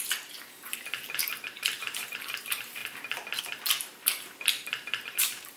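Close-miked eating of roast chicken off the bone: an irregular run of wet chewing clicks and lip smacks, several a second.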